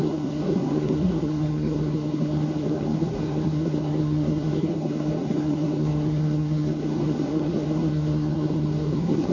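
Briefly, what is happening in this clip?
Steady cabin noise of a Boeing 737-700 taxiing, heard inside the cabin. Its CFM56-7B engines hum evenly at low taxi power over a constant rush of air.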